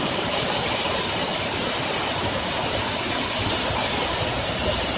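Tall waterfall pouring down a rock face: a steady, even rush of falling water.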